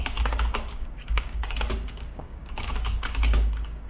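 Typing on a computer keyboard: a rapid run of keystroke clicks, with a brief lull a little past the midpoint.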